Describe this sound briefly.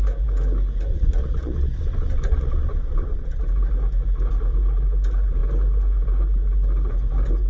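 Toyota four-wheel-drive driving slowly over a rough lava track: a steady low rumble of engine and tyres with constant rattling and clattering from the bumpy ground.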